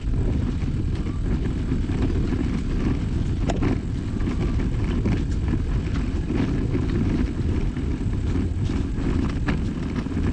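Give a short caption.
Wind buffeting the microphone while on the move, a steady low rumble, with a few faint clicks.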